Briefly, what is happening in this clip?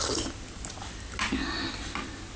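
Close-up eating sounds: quiet mouth noises from spoonfuls of soft kolak in coconut milk, with a few sharp clicks of a metal spoon against a ceramic bowl.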